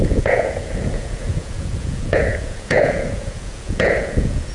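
Four shotgun shots, each a sharp report with a short ringing tail. Two come about half a second apart in the middle.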